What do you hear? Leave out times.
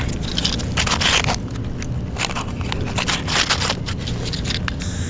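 Handling noise: scrapes, crackles and clicks as a gloved hand sets a firecracker and a jet lighter down on dry, stony ground and grass.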